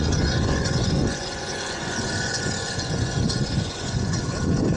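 Small engine of a vintage Power-Ski water craft running steadily as it moves off, a constant high drone, with a heavier low rumble in the first second or so.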